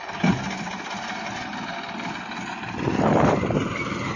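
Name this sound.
tractor engine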